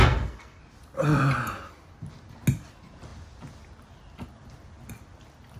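Two knocks in quick succession near the start, then a short groan from a man about a second in, followed by a few light clicks of a metal fork against a ceramic bowl.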